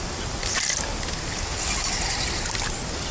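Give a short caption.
Handling of a spinning rod and reel while a small fish is reeled in.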